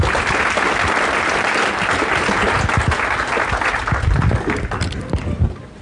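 Lecture-hall audience applauding: many hands clapping together, dying away near the end.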